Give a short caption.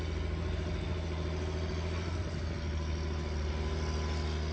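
John Deere tractor's diesel engine running steadily while pulling a loaded silage trailer.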